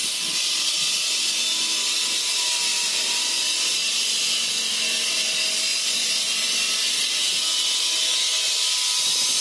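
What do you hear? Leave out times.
Three-phase electric Dr Bender diamond hand saw cutting reinforced concrete under load: a steady, high-pitched whine with grinding.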